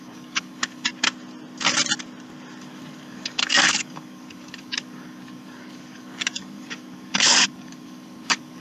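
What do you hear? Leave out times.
Paper and tool handling: a few short rustling bursts from a crumpled magazine page, with many scattered light clicks, over a faint steady hum.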